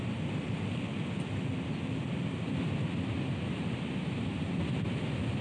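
Strong wind blowing through trees and shrubs: a steady rushing of leaves and branches, with one brief thump about four and a half seconds in.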